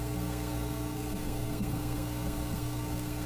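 Steady electrical mains hum with a buzzy stack of overtones, as picked up through a sound system or recording chain. Faint soft knocks and rustles come in from a little under one and a half seconds in.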